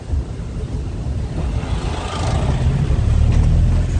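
A motor vehicle running, a low steady rumble that grows louder about halfway through.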